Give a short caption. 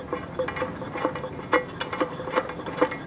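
Metal clicking and clinking as propeller bolts are fitted by hand through the forward spinner bulkhead into the propeller hub, in irregular light taps with a few louder clusters.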